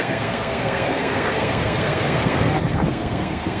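Steady rushing rumble of air-handling and aircraft machinery in an airport jet bridge, growing slightly louder toward the aircraft door.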